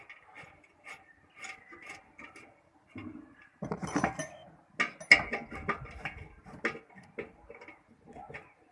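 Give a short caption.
Screwdriver turning a bolt in a metal antenna mounting bracket.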